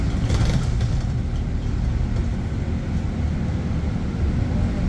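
Scania K280UB bus running under way, with steady low engine and road noise. There is a short burst of hiss about half a second in.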